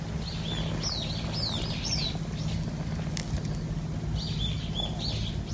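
A small songbird singing two short bursts of quick, rising and falling chirps, the first about half a second in and the second near five seconds, over a steady low hum.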